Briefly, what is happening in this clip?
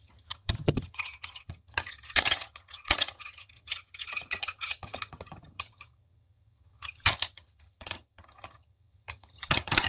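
Irregular clicks, knocks and clatter of small hard objects being handled close to the microphone, in scattered clusters with short gaps between them.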